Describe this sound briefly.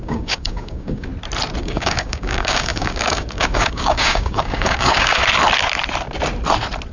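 Crispy fried chicken being chewed and crunched close to a clip-on microphone, with a series of short crackles.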